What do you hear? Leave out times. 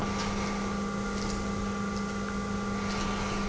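PROBOTIX Asteroid CNC router's stepper motors driving the gantry axes while the machine homes.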